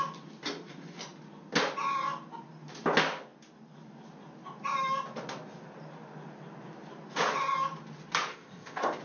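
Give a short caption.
Chickens clucking and calling.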